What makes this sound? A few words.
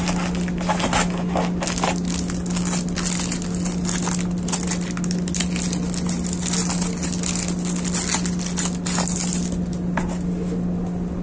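plastic wrapping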